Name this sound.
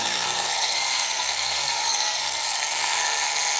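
hammer drill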